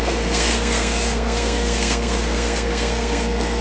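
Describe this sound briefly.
Paintbrush dragged over a textured wall in repeated strokes, a faint scratchy rub of bristles with each stroke, over a steady low hum.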